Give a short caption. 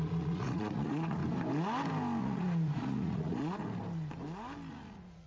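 Lamborghini Huracán Performante's 5.2-litre V10 holding a steady note.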